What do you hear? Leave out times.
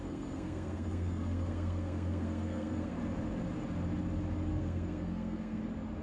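TransPennine Express Class 185 diesel multiple unit pulling away from the platform. Its underfloor diesel engines idle.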